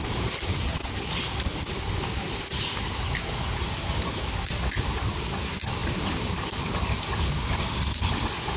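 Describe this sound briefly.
A small knife blade cutting and picking at plastic raffia string wrapped around a bonsai fig's trunks: faint rustling of the strands, with a handful of sharp snaps.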